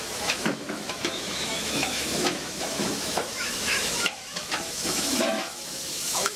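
Paneer masala sizzling in a steel frying pan on a gas burner, with a metal spoon scraping and clinking against the pan many times as it is stirred.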